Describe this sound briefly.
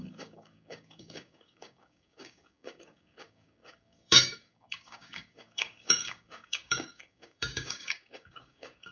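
Close-miked chewing and crunching of food, irregular and ongoing.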